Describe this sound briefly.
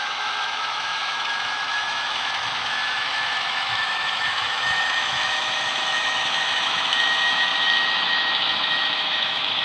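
ESU LokSound 5 sound decoder in a Mehano G2000 model diesel locomotive, played through a single small iPhone speaker. The diesel engine sound runs steadily.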